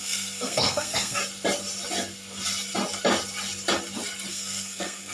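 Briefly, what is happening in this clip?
A metal spoon stirring and scraping in an aluminium pot, clicking irregularly against its sides, over a steady sizzle of onions and ginger-garlic paste sautéing.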